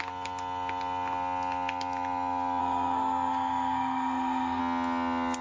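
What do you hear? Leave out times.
GFGRIL vacuum sealer's pump running steadily on its auto cycle, drawing the air out of a plastic vacuum bag.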